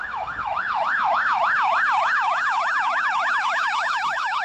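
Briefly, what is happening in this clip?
Fire apparatus sirens.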